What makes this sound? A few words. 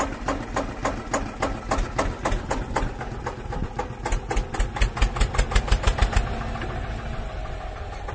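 tractor engine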